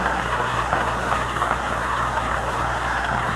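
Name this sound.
crowd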